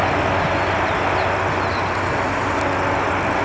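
Airbus A400M Atlas's four Europrop TP400 turboprop engines and eight-bladed propellers droning as the aircraft climbs away: a steady low hum under a broad rush, slowly fading.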